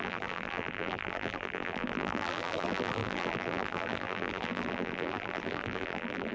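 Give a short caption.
A large boulder and loose rock sliding and crashing down a slope as an excavator pulls them loose: a dense clatter of many impacts.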